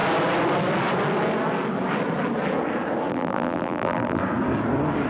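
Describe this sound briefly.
Jet noise from an F-111's twin TF30 turbofans as it flies by in a display pass, with a swooshing, sweeping tone that rises and falls as it goes past.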